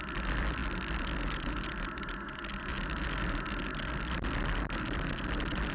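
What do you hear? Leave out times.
Wind rushing and buffeting over a microphone moving fast downhill, with tyre noise on a wet road.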